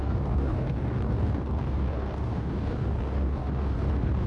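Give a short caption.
Single-engine light aircraft's piston engine and propeller running steadily in cruise: a loud, even drone with a dense rushing noise over it.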